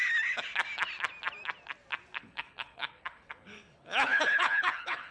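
A man's high-pitched laughter in quick pulses, about five a second, from a film clip. It breaks off around two and a half seconds in, starts again a second later, and a wavering high tone sets in near the end.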